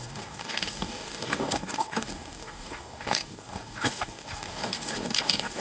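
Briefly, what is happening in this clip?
Farm animals eating corn and nosing about right at the microphone: a dense, irregular run of crunches, clicks and knocks, with a few short animal calls.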